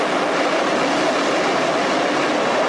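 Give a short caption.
Loud, steady jet engine noise from an F/A-18's twin engines running at full power on an aircraft carrier's catapult, through to its catapult launch.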